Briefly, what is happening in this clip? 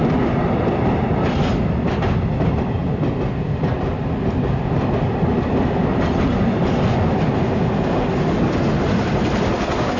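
A train rolling past, its wheels clicking over the rail joints.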